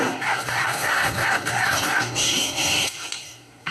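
Black spatula scraping and stirring vegetables and sauce in a stainless steel frying pan, working the seasoning sauce in. It is a rhythmic run of scraping strokes, about two or three a second, that stops about three seconds in, followed by a couple of light taps.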